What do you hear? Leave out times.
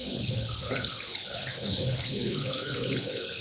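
Chana dal vadas deep-frying in hot oil.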